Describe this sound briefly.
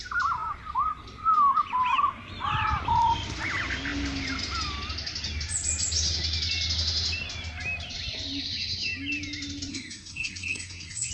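Songbirds chirping and singing: a mix of short whistled chirps that sweep down in pitch and quick high trills, overlapping one another, over a low steady rumble.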